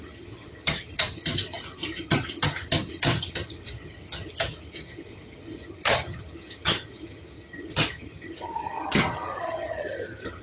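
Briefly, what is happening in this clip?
Irregular soft slaps and taps of hand-worked yeast dough on a tiled counter, as dough balls are picked up, stretched between the hands and patted down. One brief falling squeak late on.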